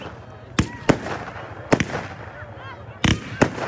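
Aerial firework shells bursting overhead: about seven sharp bangs at uneven gaps, the heaviest a doubled bang about three seconds in.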